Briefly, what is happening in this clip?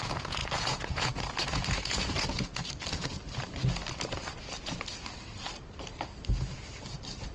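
A paper padded mailer and its packing being opened and handled, crinkling and rustling.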